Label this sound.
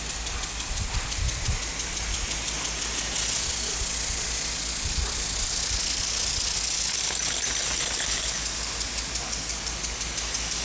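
sprinkler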